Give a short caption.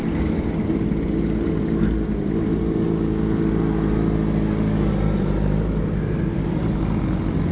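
Old motorcycle engines running steadily as the bikes ride slowly past, a continuous low engine drone with no sharp revving.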